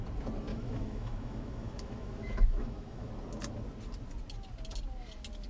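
Power sliding door of a Toyota Sienna running on its electric motor, worked from the smart key fob, with one sharp thump about two seconds in and a short falling tone near the end.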